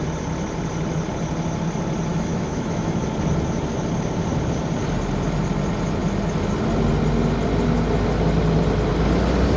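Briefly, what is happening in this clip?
Bus engine heard from inside the cabin at the back seat, running with a steady low hum.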